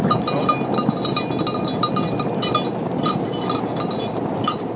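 Husky team pulling an ATV at a run: a steady rolling rumble of the ATV's tyres on the road, with quick, even, bell-like metallic clinking, about three or four a second, from the dogs' harness gear.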